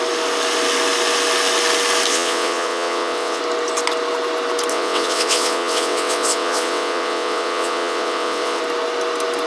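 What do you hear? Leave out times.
Scattered sharp clicks and taps of metal parts as hands work at the switch housing of a Hunter Original ceiling fan, over a steady hum with two fixed tones.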